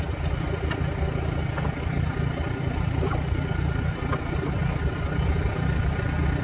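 A steady low rumble like an idling engine, with a few faint light clicks from steel tire spoons levering the bead of a large tractor tire off its rim.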